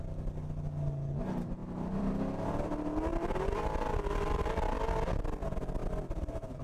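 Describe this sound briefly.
LS7 7.0-litre V8 heard from inside the car, revving up and dropping back again and again as the driver accelerates and lifts through an autocross course.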